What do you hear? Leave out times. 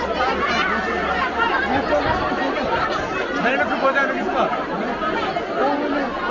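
A large, tightly packed crowd, mostly women and girls, chattering and calling out all at once in a dense, continuous babble of voices.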